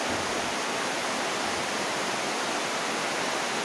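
A steady, even hiss of background noise, with no distinct strokes, knocks or tones standing out.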